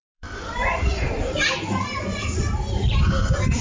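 Children's voices at play, faint, over a low rumble, starting about half a second in.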